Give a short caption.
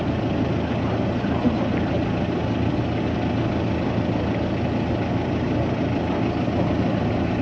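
Steady low outdoor background rumble, like a distant idling engine.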